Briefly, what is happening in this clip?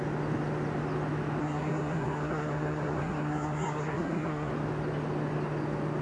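A steady low hum with a constant background rumble that does not change.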